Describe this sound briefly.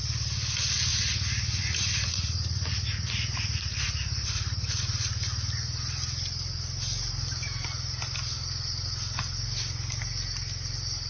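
Steady, high-pitched insect chorus.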